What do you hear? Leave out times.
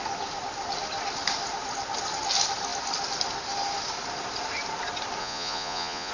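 Insects calling steadily, a high pulsing trill over a lower pulsing buzz.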